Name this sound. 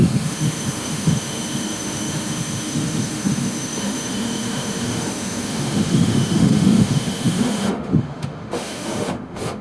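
drill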